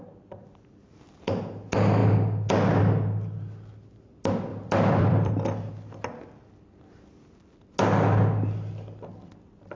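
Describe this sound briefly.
Hammer striking a Clinsert installation tool, driving the insert's Clins (locking keys) into the metal around a threaded hole. About eight sharp metallic blows come in small groups, each ringing briefly and fading.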